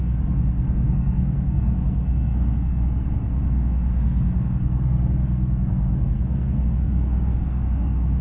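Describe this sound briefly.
Semi truck's diesel engine running steadily under way, heard from inside the cab.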